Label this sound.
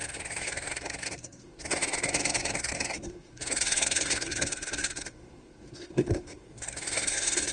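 marker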